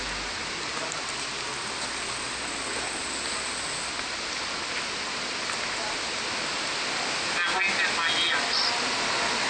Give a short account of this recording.
Weiss/Weisslisch 11e, performance Peter Ablinger